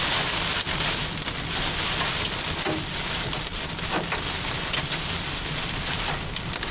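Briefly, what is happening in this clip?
Heavy rain pelting a car's windshield and roof, heard from inside the car as a loud, steady hiss.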